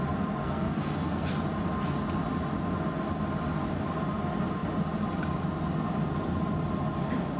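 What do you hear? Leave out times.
Steady machine hum with a low rumble that holds even throughout.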